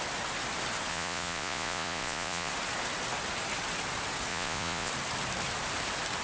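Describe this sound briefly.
Steady rain: an even hiss with scattered faint ticks of drops, and now and then a soft low swell.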